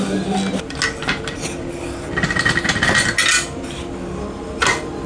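Metal clinks and light rattles of hand tools against motorcycle exhaust hardware as the parts are worked loose by hand. About halfway through comes a quick run of clicking and scraping, and there is one sharp knock near the end.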